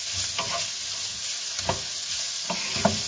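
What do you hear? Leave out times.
Shredded chicken sautéing in a frying pan: a steady sizzle, with frequent irregular knocks and scrapes of a wooden spatula stirring against the pan.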